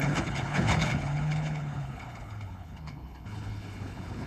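Off-road 4x4 engine running under load as a Maruti Gypsy crawls over a rutted, muddy and rocky track. About two seconds in the engine note drops to a lower, quieter hum.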